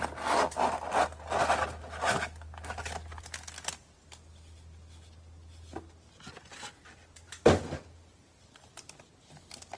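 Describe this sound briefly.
Cardboard trading-card box being torn open and its contents handled by gloved hands: a run of tearing, scraping and rubbing sounds broken by sharp knocks.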